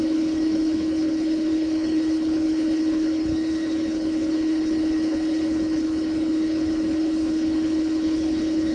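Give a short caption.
Bee vacuum running with a steady, unbroken hum while its corrugated hose sucks bees off exposed honeycomb.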